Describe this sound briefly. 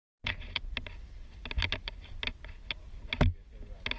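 Irregular sharp clicks and knocks over a low rumble.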